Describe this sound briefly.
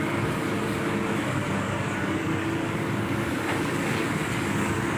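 Komatsu hydraulic excavator's diesel engine running steadily with a pitched drone.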